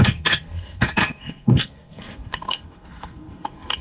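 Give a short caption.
Irregular metal clicks and clinks of hand tools (a hex key and wrench) working against the cast-iron parts of a drill press being handled and fitted together.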